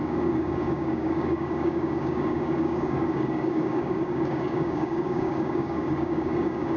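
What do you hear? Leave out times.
Steady in-flight cabin drone of a Boeing 737-800 heard from a window seat over the wing: CFM56-7B engine and airflow noise with a thin, steady high whine.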